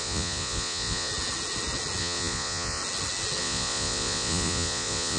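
Tattoo machine running steadily as it inks skin, a continuous noise with a strong hiss.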